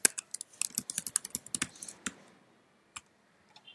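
Typing on a computer keyboard: a quick run of keystrokes for about two seconds, then a pause broken by a couple of single clicks.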